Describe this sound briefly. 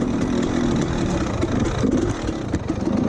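Dirt bike engine running at low speed, its pitch rising and falling with the throttle as the bike picks its way over rocks.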